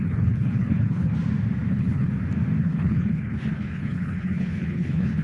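A loud, steady low rumble with no clear pitch.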